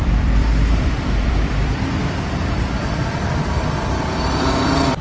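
Coach bus pulling away: a low engine rumble and road noise, strongest at first and fading as the bus draws off. The sound cuts off abruptly about five seconds in.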